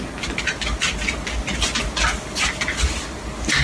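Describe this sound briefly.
A dachshund and a cat play-fighting on a wooden floor: faint scattered scuffling and clicking of paws and claws on the boards.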